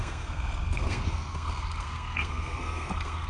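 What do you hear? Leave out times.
Oliver 1755 tractor engine running at a steady pace, a low rumble under wind and rustling noise, with scattered light knocks and rattles and one sharp click late on.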